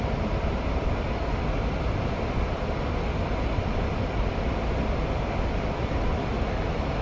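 Steady rush of airflow and engine noise on the flight deck of a Boeing 787-9 in the climb after takeoff, with no distinct tones or clicks.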